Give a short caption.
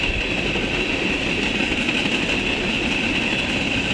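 Freight train of tank cars rolling past at steady speed: a continuous rumble of wheels on rail, with a steady high-pitched ring over it.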